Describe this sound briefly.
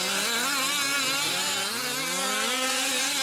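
Several 5th-scale RC trucks' small two-stroke gas engines racing together, their pitches rising and falling over and over as the drivers work the throttles.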